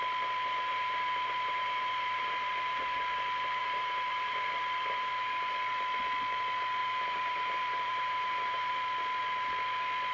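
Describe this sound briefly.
Amstrad CB901 CB radio's receiver playing a steady test tone through its speaker, mixed with a layer of hiss: a weak test signal being received while the receiver's IF transformers are tuned for best sensitivity.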